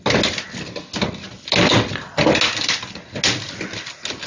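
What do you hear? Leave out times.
Boiled potatoes being crushed with a wire hand potato masher in a steel bowl.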